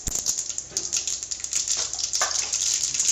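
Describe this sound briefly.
Mustard seeds, cumin and fenugreek sizzling in hot oil in a kadai, a steady hiss with occasional pops from the seeds as the tempering splutters.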